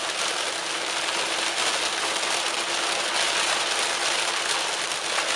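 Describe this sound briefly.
Heavy rain on a moving car's roof and windshield, with tyres on the wet road: a steady hiss heard from inside the car.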